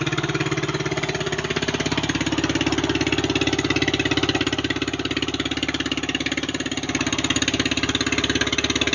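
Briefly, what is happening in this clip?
Small engine of a walk-behind hand tractor running steadily as it plows a flooded rice paddy, its pitch shifting a little a few times.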